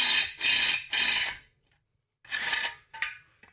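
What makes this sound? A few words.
cordless drill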